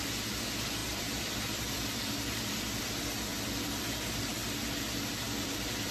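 Chunks of beef brisket sizzling steadily in a skillet as they brown.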